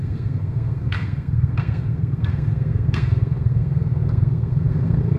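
Steady low rumble of street noise, like engine traffic, with four short, sharp clacks in quick succession between about one and three seconds in.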